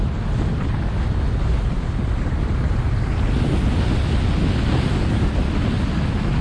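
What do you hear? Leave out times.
Wind rushing over an action camera's microphone on a fast downhill ski run, with the hiss of skis on groomed snow underneath.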